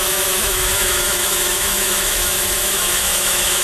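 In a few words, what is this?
drone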